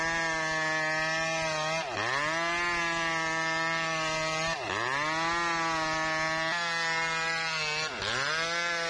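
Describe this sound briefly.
Petrol chainsaw running at high revs while cutting through a coconut palm trunk.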